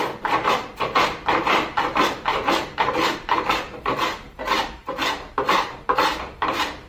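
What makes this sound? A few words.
hand plane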